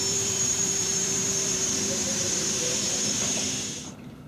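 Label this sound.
machine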